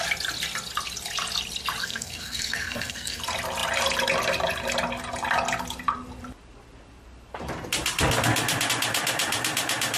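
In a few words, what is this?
boiling water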